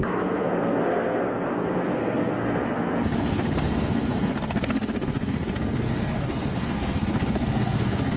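Kamov Ka-52 coaxial-rotor attack helicopter running on the ground, rotors turning: a steady helicopter sound with a rapid rotor beat.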